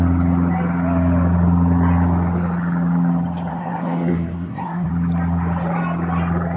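A steady low mechanical drone, like a motor running, that swells and eases a little.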